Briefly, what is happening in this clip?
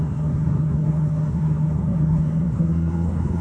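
Small passenger ferry's engine running steadily at cruising speed, a loud low hum over the rushing wash of the boat's wake. The tone shifts abruptly several times.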